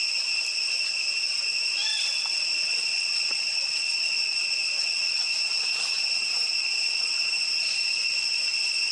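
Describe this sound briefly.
Steady, high-pitched drone of a forest insect chorus, an even hum on two high pitches that does not let up.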